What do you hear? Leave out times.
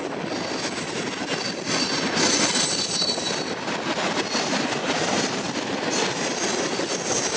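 Freight train of tank and covered hopper cars rolling past: a steady rumble of steel wheels on rail.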